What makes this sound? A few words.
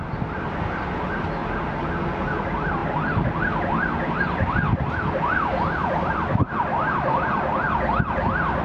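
siren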